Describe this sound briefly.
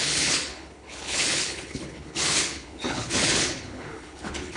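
Pneumatic tire-changing machine at work: sharp metal clanks and knocks of the tire lever and the rim on the machine.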